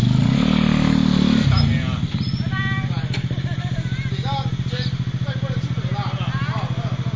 Square outside the convenience store, Bird call, Traffic sound
Binaural recordings, Sony PCM D100+ Soundman OKM II